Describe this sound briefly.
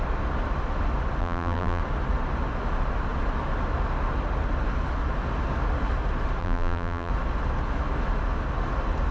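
Car driving, heard from inside the cabin: steady low engine drone and tyre rumble, even throughout.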